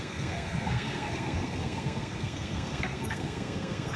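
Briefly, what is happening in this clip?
Steady low rumble of motor vehicles, engine and road noise, with no speech over it.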